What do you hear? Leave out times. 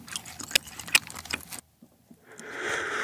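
Close-miked eating of ramen with black tiger shrimp: wet chewing with many short mouth clicks and smacks, and noodle slurping.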